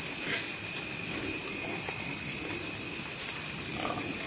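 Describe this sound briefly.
Insects chirring steadily, with a few short squeals from a group of feral hogs.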